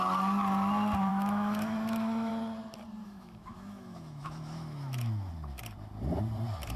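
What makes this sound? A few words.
rally car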